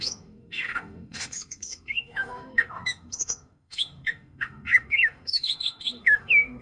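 Male greater green leafbird (cucak ijo) singing energetically. After about a second with only a low hum, it gives a string of varied chirps and whistles, then, past the middle, a fast run of short notes that slide downward. A steady low hum lies underneath.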